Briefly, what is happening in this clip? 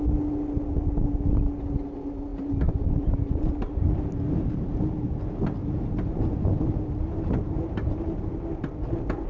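Bicycle rolling on asphalt, heard through a handlebar-mounted camera.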